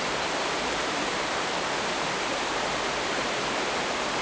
The noise of the river in forest
The sound of the river with boulders. The birds sing in the forest environment.
ambience, bird, river, nature, ambient, birds